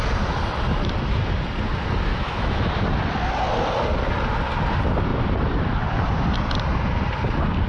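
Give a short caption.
Wind rushing steadily over the microphone of a camera on a moving bicycle, with road traffic passing alongside.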